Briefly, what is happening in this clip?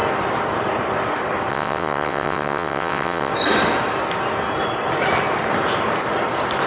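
Low, steady room tone picked up by a presentation microphone.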